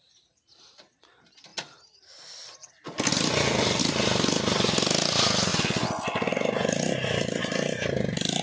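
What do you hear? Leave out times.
Motorcycle rickshaw's small engine running on the move.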